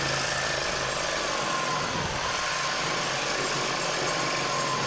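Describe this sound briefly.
Cordless reciprocating saw cutting a slot in a tractor pedal bush, the blade sawing steadily through the metal.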